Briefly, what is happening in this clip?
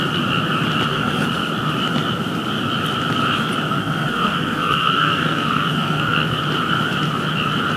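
Chorus of many frogs calling together from the rice paddies, a dense, unbroken sound at two steady pitches.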